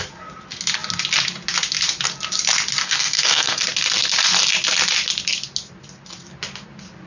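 Plastic packaging crinkling and crackling as it is handled and unwrapped. It starts about half a second in, is loudest in the middle, and thins out to a few last crackles near the end.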